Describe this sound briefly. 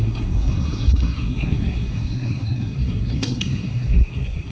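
Wind rumbling on the microphone.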